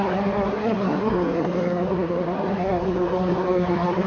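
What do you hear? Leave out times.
Several mini stock race cars' four-cylinder engines running hard together, the pitch rising and falling as the cars accelerate down the straights and lift for the turns.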